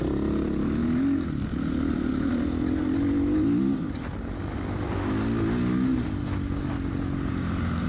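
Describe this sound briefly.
A Husqvarna FE350's single-cylinder four-stroke engine, uncorked with a Power Bundle kit, running under load with its pitch rising and falling again and again as the throttle is opened and closed. Wind noise rushes over the GoPro microphone throughout.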